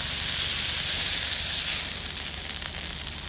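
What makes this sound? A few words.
frying meat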